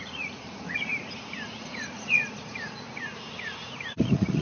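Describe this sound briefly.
Small wild birds calling over a steady outdoor hiss.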